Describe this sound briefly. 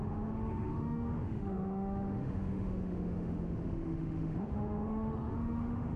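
Motorcycle engine pulling hard through the gears, its pitch climbing and dropping back at each of several upshifts.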